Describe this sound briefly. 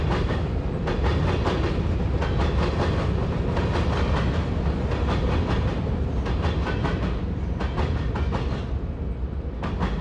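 Railroad train rolling past, its wheels clacking over rail joints in a steady repeating rhythm over a heavy low rumble.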